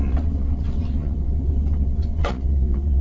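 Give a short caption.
Steady low rumble, with scattered sharp clicks and knocks from an extension cord and plug being handled.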